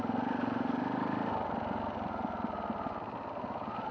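Off-road motorcycle engine running under way, pulling under throttle for the first second and a half and then easing off.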